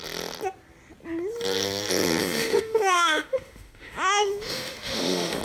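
A baby cooing and babbling, with a long high coo and two sharp rising squeals.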